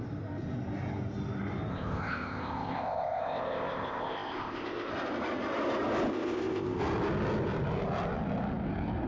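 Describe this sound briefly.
Jet noise from an F-35A Lightning II's single F135 afterburning turbofan during a low pass.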